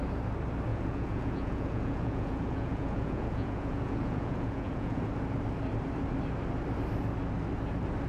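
Car ferry's machinery droning steadily on deck, an even rumble with a low hum running under it.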